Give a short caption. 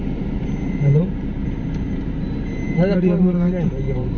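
Car engine and road noise heard from inside the cabin as a steady low rumble.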